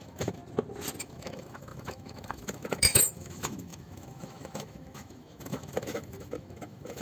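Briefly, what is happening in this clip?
Scattered small clicks, taps and scrapes of hands and a hand tool working on a scooter's rear brake arm and cable linkage.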